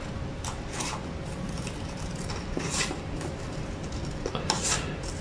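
A few faint snips of scissors cutting paper, spaced a second or two apart.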